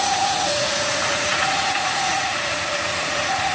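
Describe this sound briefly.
Ballast-train hopper wagons rolling past close by while they drop ballast stone onto the track, making a steady, dense rushing rattle.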